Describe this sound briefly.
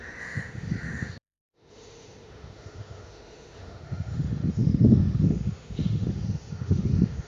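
Crows cawing: a few calls early on and a run of about four in a row before a brief cut-out.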